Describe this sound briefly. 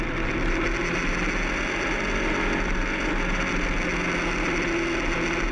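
Sport motorcycle engine running at track speed, its revs rising and falling through the corners and gear changes, with heavy wind rush on the microphone.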